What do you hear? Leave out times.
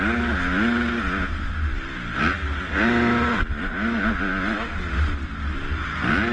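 250cc motocross bike engine at race pace, its pitch climbing and dropping again and again as the throttle is opened and shut through turns and jumps.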